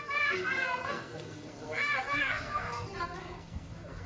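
High-pitched children's voices calling out, in two loud stretches: one at the start and one about two seconds in.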